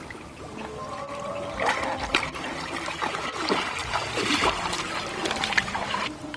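Sambar deer wading in shallow pond water, their legs splashing and sloshing through it, busiest from about one and a half seconds in until it dies down near the end.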